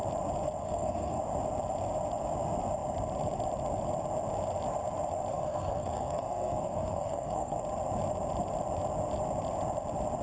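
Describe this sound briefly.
Road bike descending at speed: a steady rush of wind over the handlebar-mounted camera with tyre rumble on the asphalt underneath, unbroken throughout.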